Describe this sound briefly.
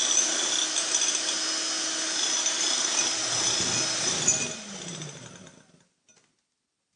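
Electric hand mixer running steadily, whisking egg whites in a bowl toward firm peaks.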